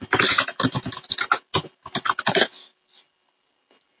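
Computer keyboard typing: a quick run of keystrokes as a single word is typed, stopping about two and a half seconds in.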